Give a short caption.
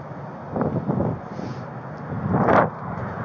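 Wind and handling noise on a body-worn camera's microphone: rustling, bumping and rubbing as the camera moves against the wearer's clothing, in irregular swells with a few sharp clicks.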